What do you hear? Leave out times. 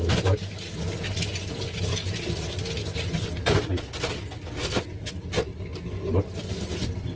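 Kitchen tap running into a stainless steel sink as a knife and tomatoes are rinsed, with a few sharp knocks and clinks against the steel.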